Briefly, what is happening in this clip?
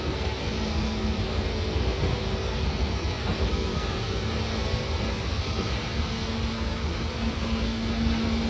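Seibu 2000 series electric train running at steady speed, heard from inside the car: a loud, even rumble of wheels and running gear with a few level whining tones that fade in and out.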